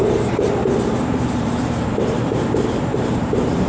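Marker pen writing on a whiteboard: short, irregular squeaks and taps as a word is written, over a steady low background hum.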